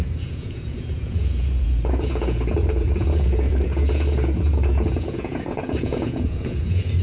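A low, steady rumble with scratchy rustling over it, heavier from about one and a half seconds in.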